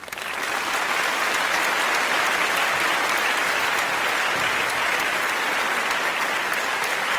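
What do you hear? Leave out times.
Recorded audience applause.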